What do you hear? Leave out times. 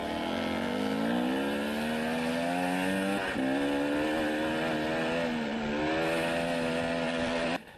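Two-stroke Husqvarna TE300i enduro motorcycle engine revving hard and unevenly, its pitch rising and falling again and again with the throttle while it climbs a steep dirt trail.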